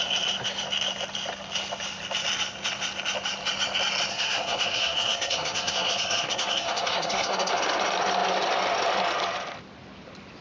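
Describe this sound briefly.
Live-steam 0-6-0 Merlin Major garden-railway locomotive running with a rapid, even clatter.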